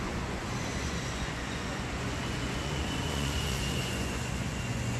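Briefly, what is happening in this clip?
Steady road traffic noise from a busy multi-lane road.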